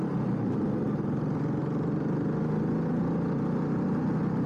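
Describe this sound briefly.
Honda CB400SS's single-cylinder four-stroke engine running while riding, heard from the rider's seat, its pitch rising and falling gently with the throttle.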